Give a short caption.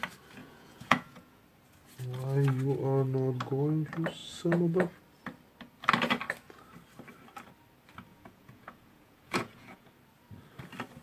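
Irregular small clicks and taps of plastic parts and wire connectors being handled and pushed into a cordless circular saw's plastic motor housing.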